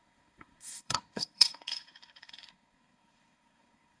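A small metal object dropped onto a hard surface: a few sharp clinks about a second in, then a high ringing rattle as it settles and stops near three seconds in.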